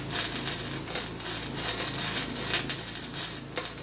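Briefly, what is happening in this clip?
YesWelder MIG205DS flux-core welder running .030 gasless flux-core wire.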